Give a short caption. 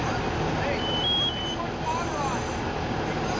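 Fire engine running steadily with its pump working, and a fire hose spraying water, as one constant rumble and rush.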